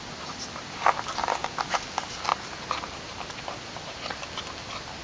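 A puppy mouthing and biting a rubber basketball: a quick run of short scraping clicks from about a half to two and a half seconds in, then a few fainter ones.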